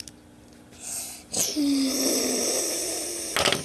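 A person making a long, breathy, hissing sound by mouth for about two seconds, with a short low voiced note near its start. It is followed by a few sharp clicks of plastic toy pieces knocking together, the loudest sound, near the end.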